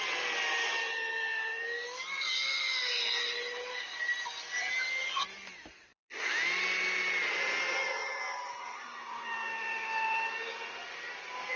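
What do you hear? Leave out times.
Battery-powered Stihl chainsaw cutting into a Western red cedar log in several runs: the electric motor's whine climbs as the trigger is squeezed and wavers as the chain bites.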